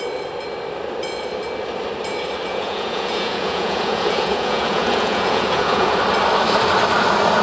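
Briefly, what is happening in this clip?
A ČD class 754 'Brejlovec' diesel-electric locomotive and its passenger coaches passing, with the rumble of wheels on the rails building up as the train comes close.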